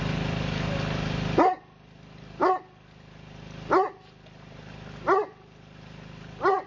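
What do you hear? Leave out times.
Newfoundland dog barking excitedly.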